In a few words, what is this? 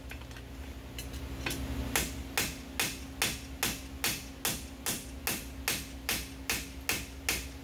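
hammer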